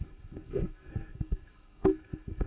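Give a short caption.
Computer keyboard typing: quick, irregular key clicks.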